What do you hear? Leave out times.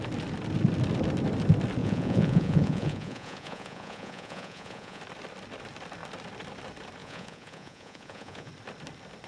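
Thunderstorm.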